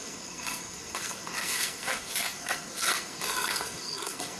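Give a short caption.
Hand tools tapping, knocking and scraping on brick and cement, irregularly throughout.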